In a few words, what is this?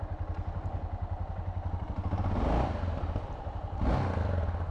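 motorcycle engine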